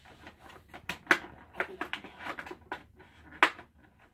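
Plastic packaging in a toy blaster's box crackling and rustling in irregular sharp clicks as it is cut with scissors and pulled free, with the loudest snaps about one and three and a half seconds in.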